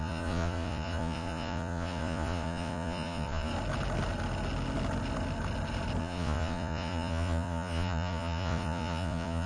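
Motorcycle engine running steadily at cruising speed, heard from on the moving bike, mixed with a constant rush of wind and road noise.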